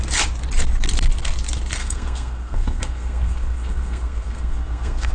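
Trading cards being flipped through by hand close to the microphone: light rustling with a few sharp card snaps, over a steady low rumble.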